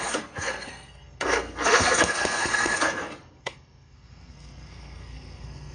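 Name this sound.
mower engine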